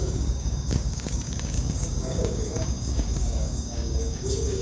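Crickets trilling steadily in a high-pitched chorus, with a few light knocks about a second in.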